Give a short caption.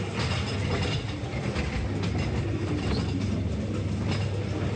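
Ghost train ride car running along its track: a steady low hum with irregular clacks and rattles from the wheels on the rail.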